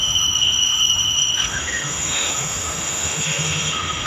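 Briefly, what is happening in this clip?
Insects droning steadily in tropical forest, a high continuous buzz.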